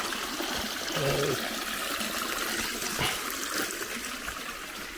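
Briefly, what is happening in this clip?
A small stream of water flowing steadily.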